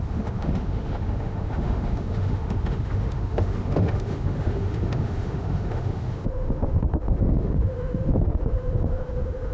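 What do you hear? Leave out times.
An open-sided shuttle cart driving along, with a rough low rumble of wind buffeting the microphone.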